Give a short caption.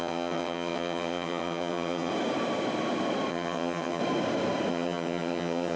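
A London Underground 1962 tube stock train runs through the station.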